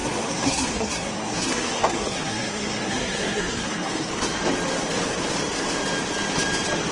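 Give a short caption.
Automatic drinking-straw wrapping machine running: a steady mechanical clatter with irregular sharp clicks.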